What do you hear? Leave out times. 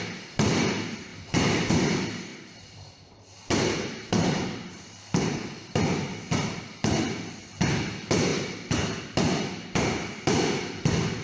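Training sword striking a hanging heavy punching bag again and again, each blow a sharp thud with a short echo.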